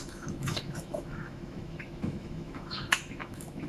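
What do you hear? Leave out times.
Close-miked chewing of french fries dipped in sauce, with many short, sharp wet mouth clicks and lip smacks, over a faint steady low hum.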